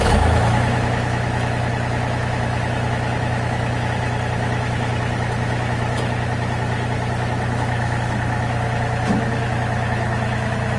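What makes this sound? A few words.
tractor engine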